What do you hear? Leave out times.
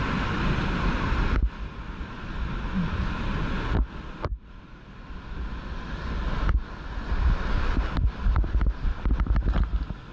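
Loud rushing whitewater heard through a helmet camera's microphone, with water and wind buffeting it, as a kayak runs a steep rapid and waterfall. The roar drops out and turns muffled a few times.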